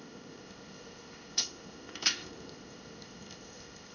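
Two sharp clicks, about one and a half seconds in and again just past two seconds, over a steady low hum.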